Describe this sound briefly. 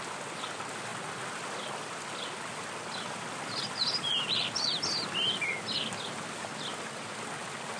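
Mountain stream rushing steadily over rocks in small cascades.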